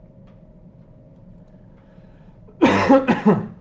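A man coughing, a quick run of three or four coughs about three seconds in, after a stretch of faint steady room hum.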